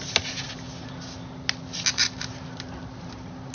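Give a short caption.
Light handling noise of doll clothes and plastic packaging.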